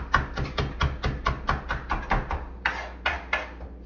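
Large kitchen knife rocking through fresh cilantro on a cutting board, mincing it fine: a quick run of chopping taps about four a second, thinning out to a few spaced strokes after about two seconds.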